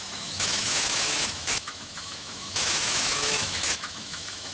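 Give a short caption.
Vertical film-pulling packaging machine running through its cycles.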